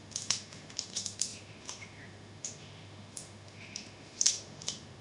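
Crinkling and clicking of a small plastic medicine packet being worked open by hand, in irregular snaps with a louder cluster near the end.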